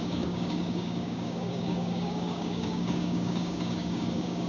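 JR 205 series electric commuter train running past at close range at a steady speed, with a steady hum over the running noise.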